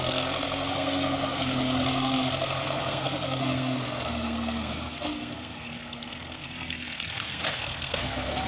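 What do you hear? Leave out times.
Belarus tractor's diesel engine running under load while working a front dozer blade, its engine speed falling and picking up again several times.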